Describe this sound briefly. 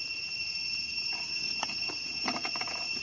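Steady high-pitched insect drone.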